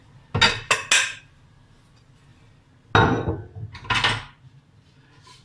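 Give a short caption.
A series of knocks and clinks as bowls and a lid are handled on a stainless steel stand-mixer bowl.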